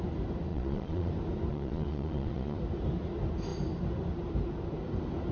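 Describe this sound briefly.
An R62A New York City subway train running at speed, heard from on board: a steady rumble of wheels on the rails with a faint running tone.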